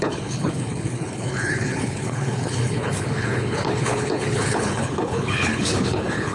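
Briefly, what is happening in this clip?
Meat cleaver chopping beef on a wooden log chopping block.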